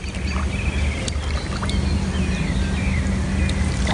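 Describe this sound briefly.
Steady low hum of a boat's engine at idle, with water sloshing and splashing.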